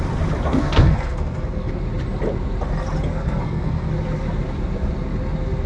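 A boat motor idling steadily, with wind and water noise, while slow trolling. A single short knock sounds about half a second in.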